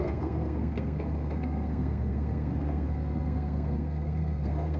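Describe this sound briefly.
Kubota KX71-3 mini excavator's diesel engine running steadily under the hydraulic work of the boom and bucket, with a few sharp metallic knocks scattered through.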